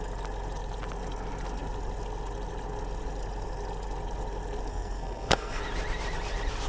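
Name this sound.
boat ambience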